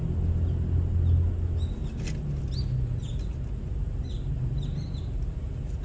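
Small birds chirping: several short, high, falling chirps from about two seconds in, over a low steady hum, with a few faint clicks.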